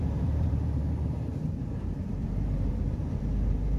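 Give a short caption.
Vehicle engine and tyre rumble heard from inside the cab while driving at road speed: a steady low rumble whose engine note rises and falls a little in places.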